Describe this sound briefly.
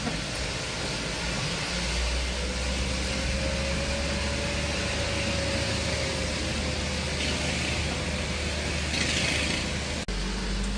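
Mitsubishi Canter truck's diesel engine running steadily under way, heard from inside the cab, with tyre and road hiss from the wet road.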